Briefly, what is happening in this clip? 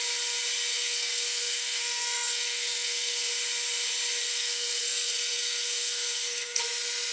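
Metal lathe running steadily with a constant whine and hiss as the front of a freshly cut external thread is relieved.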